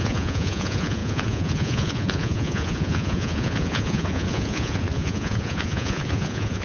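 A large timber stave church burning: a steady rushing fire noise with scattered crackles, fading out near the end.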